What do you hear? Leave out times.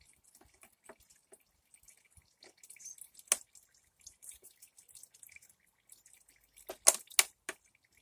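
Sparse sharp clicks and taps at irregular intervals, a few of them louder.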